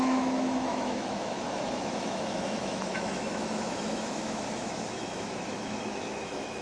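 Electric tram running past on street-level rails: a steady hum stops about half a second in, and the rolling noise then fades as the tram moves away.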